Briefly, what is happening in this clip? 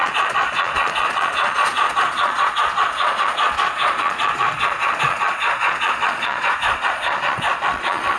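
Roco model freight train running on its track.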